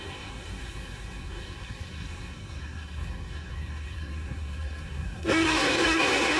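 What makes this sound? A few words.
train horn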